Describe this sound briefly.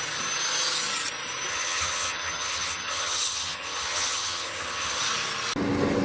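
Angle grinder with an abrasive disc grinding a leaf-spring steel knife blade: a steady grinding hiss with a high whine.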